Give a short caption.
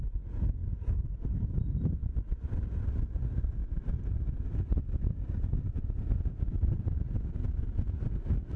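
Motorcycle riding along a road: engine and road noise under a heavy, uneven low rumble of wind buffeting the microphone.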